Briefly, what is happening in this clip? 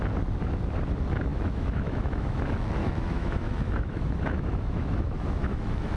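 Paramotor engine and propeller running steadily in flight, its pitch drifting up and down a little as the throttle changes, with wind buffeting the microphone.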